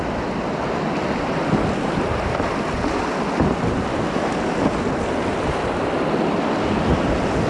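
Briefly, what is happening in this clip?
Rushing whitewater of a rocky river rapid, heard from a kayak running it, with water washing around the boat.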